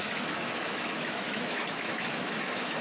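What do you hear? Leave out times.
Steady rushing water noise, even throughout, with a few faint ticks.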